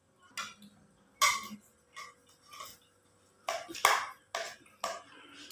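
Metal spoons clinking and scraping against ceramic plates as people eat rice and soup, in about ten short, irregular clinks.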